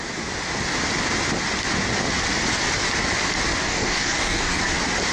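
Steady rushing roar of a fast-flowing flooded river, mixed with wind buffeting the microphone.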